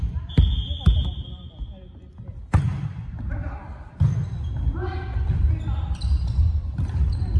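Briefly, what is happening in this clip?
A volleyball being struck and played in an echoing gym.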